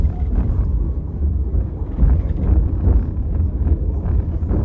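White Pass & Yukon Route narrow-gauge passenger train running, heard from inside the carriage: a steady low rumble of wheels on the track.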